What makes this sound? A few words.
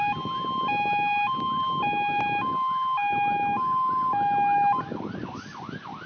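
siren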